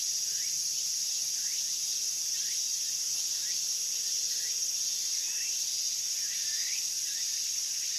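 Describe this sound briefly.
Steady, high-pitched chorus of insects.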